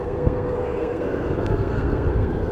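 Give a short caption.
Onewheel GT electric board rolling along pavement: a steady hub-motor whine over a low rumble of the fat tyre and wind.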